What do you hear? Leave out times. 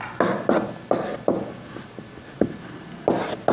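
Chalk tapping and scraping on a blackboard as words are written.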